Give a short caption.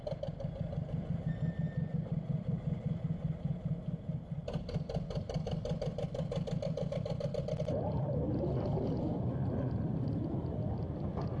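21-inch gauge miniature locomotive 6203 'Princess Margaret Rose' running on its track.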